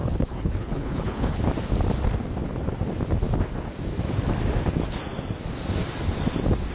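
Rushing whitewater around a kayak in an artificial slalom channel, with heavy wind buffeting on the boat-mounted microphone. Water splashes over the camera about four and a half to five and a half seconds in.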